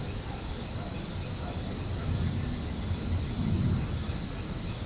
Békés, Hungary - Hometown night ambient
Hometown night ambient
DR-44WL, integrated microphones.
Early night soundscape, birds (phesant and others I don't know), Melolontha melolontha, small frogs(?) lurking around.
Dog barking and passing cars.
The location is approximate due privacy concerns.